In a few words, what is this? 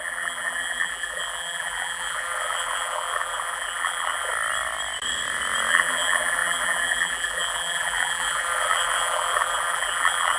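frogs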